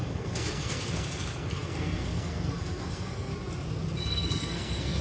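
Diesel passenger train idling at a platform: a steady low engine rumble. A hiss lasting about a second starts about half a second in, and a thin, high, steady tone comes in near the end.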